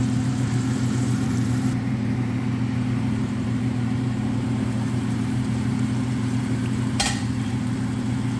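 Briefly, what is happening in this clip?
A steady, loud low hum with a strong even pitch, typical of a kitchen exhaust fan or motor running, with a few short sharp knocks.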